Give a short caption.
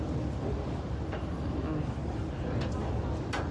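Steady low rumble of a harbour boat under way: engine drone and wind on the microphone.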